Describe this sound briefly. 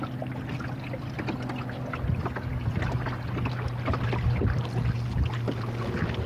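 Water splashing and slapping against the hull of a small wooden rowboat moving under sail, with wind buffeting the microphone.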